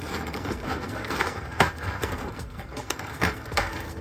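Hands handling the plastic parts of a Transformers figure and its packing tape: a rustling scrape with several sharp plastic clicks, one a bit under two seconds in and more near the end.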